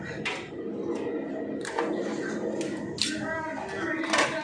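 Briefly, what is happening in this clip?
A few sharp clicks of a plastic cable tie being worked and snipped with cutters inside a metal breaker panel, over voices talking in the background.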